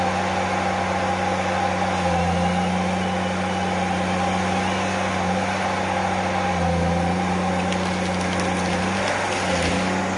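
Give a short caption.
Diesel engine of a Tigercat H822C tracked harvester running steadily under working load as the machine swings its boom, a constant drone whose pitch dips and rises slightly.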